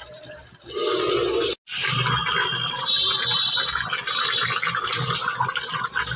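Water poured into a hot kadhai of frying chicken liver with a short rush. After a cut, the liquid sizzles and bubbles hard with a dense crackle, with a brief high whistle among it.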